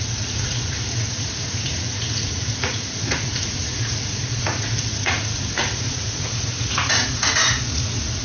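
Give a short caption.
Potato fries frying in hot oil in a pan.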